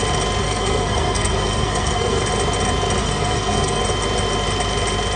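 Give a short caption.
Harbor Freight mini mill, converted to CNC with a 500-watt motor and belt drive, running a small end mill through aluminum: a steady whine from the spindle and motor over the noise of the cut.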